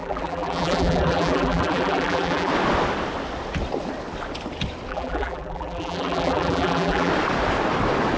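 Sea waves surging in twice, each a rush of water that swells up and fades over a few seconds, with wind buffeting the microphone.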